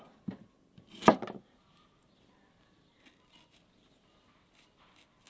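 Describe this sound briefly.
Knife chopping through a rack of lamb onto a thick wooden cutting board.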